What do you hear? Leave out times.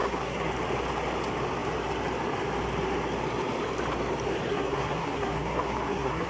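Creek water rushing steadily over rocks in a small cascade, an even rush with no breaks.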